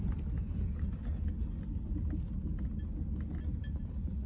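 Car interior noise while driving slowly along a rough street: a steady low rumble of engine and tyres, with a few faint light clicks or rattles.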